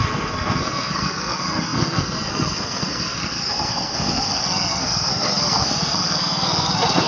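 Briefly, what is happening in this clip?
Motorcycle riding at low speed with steady engine and wind noise in street traffic.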